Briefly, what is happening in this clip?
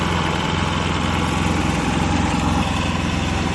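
Predator 3500 inverter generator's 212cc air-cooled OHV four-stroke engine running steadily at idle, its economy throttle switched on, on its first run.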